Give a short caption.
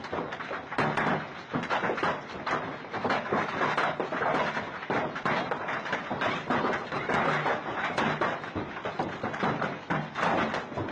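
Hailstones the size of chicken eggs pelting down in strong wind: a dense, irregular hammering of hard thuds and taps that does not let up.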